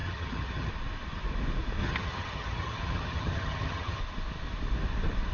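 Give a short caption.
Loud, rough wind noise on the microphone, heaviest in the low end, from a tornadic storm.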